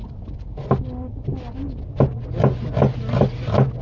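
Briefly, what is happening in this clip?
Cleaver chopping red onion on a wooden cutting board: a few scattered knocks.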